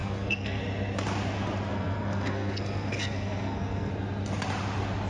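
Badminton rally: a shuttlecock struck by rackets four times a second or so apart, the first hit the loudest, with short squeaks of shoes on the court floor in between, over a steady low hum.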